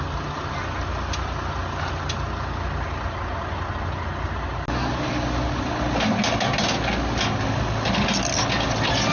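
Cat 313B tracked excavator's diesel engine running steadily as the machine works its boom. About halfway through the sound gets louder, and a series of sharp metallic clanks and knocks follows.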